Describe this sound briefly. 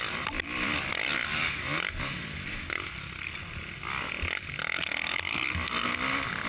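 Kawasaki KX450F single-cylinder four-stroke dirt bike engine, heard from on the bike, revving hard and easing off over and over as the throttle is worked around a motocross track.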